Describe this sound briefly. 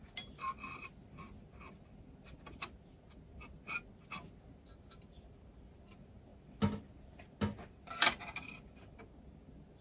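Light metal scrapes, clicks and knocks as a steel model locomotive frame plate is handled and slid into its buffer beams on a steel machine table.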